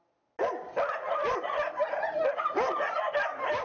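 Loud barking of many dogs at once in a shelter's kennels, a continuous overlapping chorus of barks that cuts in abruptly about half a second in.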